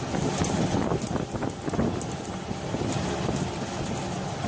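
Wind buffeting the microphone over the rushing, splashing sea water churned up beside a pole-and-line tuna fishing boat, with many short sharp knocks and splashes scattered through it.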